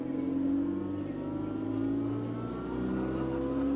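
The engine of bus SE62, a single-deck bus, moaning as the bus pulls away, heard from inside the saloon. The pitch climbs, dips about three seconds in at a gear change, and climbs again.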